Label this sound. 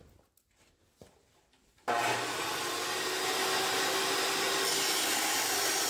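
chop saw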